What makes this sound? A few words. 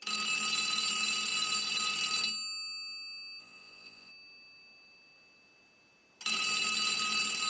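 telephone bell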